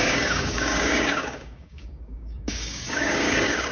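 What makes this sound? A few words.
paint sprayer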